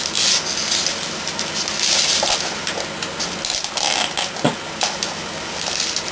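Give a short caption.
Origami paper rustling and crackling under the fingers as it is folded and creases are pressed flat, with many small irregular clicks.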